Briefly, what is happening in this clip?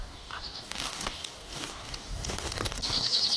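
Songbirds singing.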